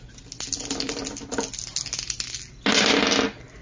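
Two small dice rattling together as they are shaken in the hand, then thrown onto a hard tabletop about three seconds in, clattering briefly before they settle.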